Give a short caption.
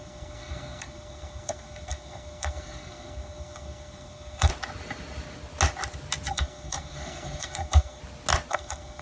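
Lock pick and tension wrench working in the keyway of a Schlage padlock as its pins are picked.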